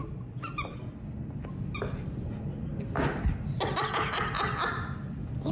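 Small curly-coated dog making short playful growl-yips in a ball game, with a quick rhythmic run of them about two-thirds of the way through and a single sharp knock just before.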